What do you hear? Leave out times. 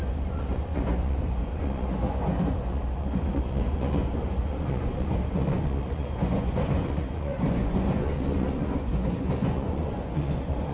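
Running sound inside a JR Shonan-Shinjuku Line electric commuter train at speed: a steady low rumble of wheels on rail with scattered clicks and clacks over rail joints.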